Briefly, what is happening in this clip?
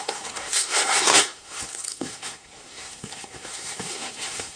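Cardboard book mailer being torn open by hand, since it has no pull tab: irregular rips with rustling and crinkling in between.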